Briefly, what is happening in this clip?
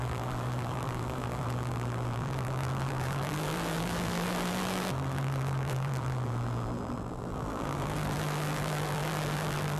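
RC model plane's motor and propeller heard from an onboard camera in flight: a steady low drone whose pitch drops, rises and drops again with throttle, over rushing wind.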